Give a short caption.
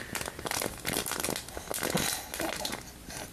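Close, irregular rustling and crinkling, full of small sharp clicks and crackles, with no voice in it.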